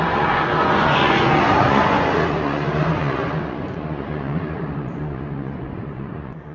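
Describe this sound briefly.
Airplane passing overhead.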